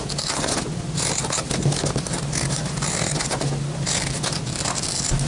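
Scissors cutting through brown paper in a run of short, irregular snips.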